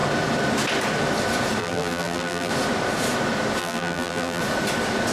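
Steady hum with a thin high whine underneath, and a sharp click about half a second in followed by a few lighter clicks and knocks as patch cables and rack hardware are handled.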